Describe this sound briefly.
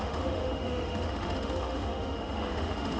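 Hastings diesel-electric multiple unit pulling away.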